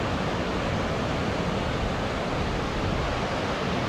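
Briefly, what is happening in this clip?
River water rushing steadily, a dense continuous roar of flowing water.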